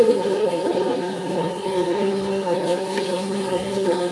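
A steady background hum made of several held tones, with a few faint light clicks as small screws and parts are handled on the repair mat.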